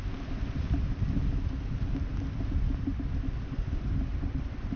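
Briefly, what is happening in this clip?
Wind buffeting the camera microphone under an open parachute canopy: a steady low rumble of rushing air.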